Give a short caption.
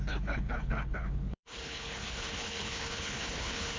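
Pickup truck engine idling, heard from inside the cab.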